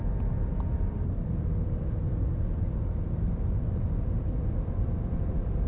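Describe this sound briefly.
Cabin sound of a CUPRA Ateca's 2.0-litre turbocharged four-cylinder running flat out near its top speed of about 245 km/h in sixth gear: a steady engine drone under a dense wash of wind and road noise.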